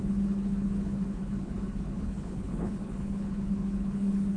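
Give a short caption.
Inside a stainless-steel economy-premium passenger train coach.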